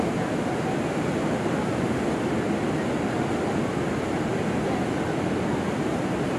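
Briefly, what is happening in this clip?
Small lake waves breaking and washing on a sandy shore, a steady hiss of surf.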